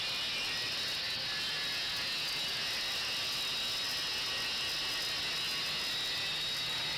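Hand-held angle grinder grinding metal: a steady, loud, high-pitched grinding noise.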